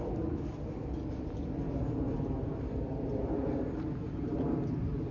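Road traffic: a steady low rumble of engines and tyres that swells slightly about three and a half seconds in.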